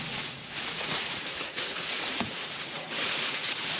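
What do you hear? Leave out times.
Black plastic garbage bags rustling and crinkling as gloved hands push through them inside a dumpster.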